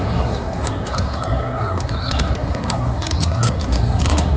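Light clicks and rustles of a paper seed packet and fingers working seeds into potting soil, with a bird giving several short calls in the background about one to two and a half seconds in.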